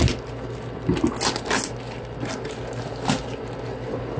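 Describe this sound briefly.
Plastic shrink wrap being torn and crinkled off a metal trading-card tin.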